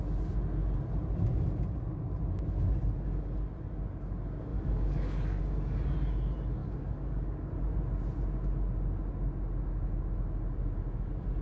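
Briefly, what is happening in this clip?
Steady low rumble of a moving car heard from inside its cabin: engine and road noise.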